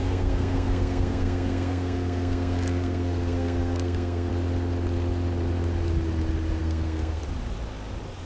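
Boat's outboard motor running steadily at speed, with water rushing past the hull. The engine eases off and the sound fades about seven and a half seconds in.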